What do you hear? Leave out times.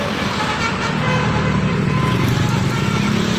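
A coach bus's 'telolet' multi-tone air horn playing a short stepped tune as it passes.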